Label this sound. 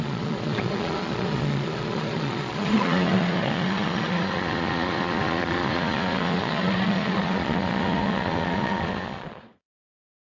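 outboard motor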